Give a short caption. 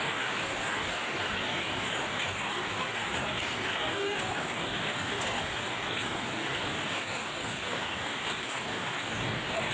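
Heavy rain falling steadily on a wet concrete yard and fencing, a continuous hiss dotted with sharp splats of drops striking nearby.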